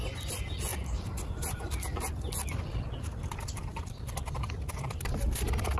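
Knife blade drawn down a freshly cut green wooden pole, peeling off the bark. The scraping and peeling strokes are faint, and they come thicker and a little louder near the end.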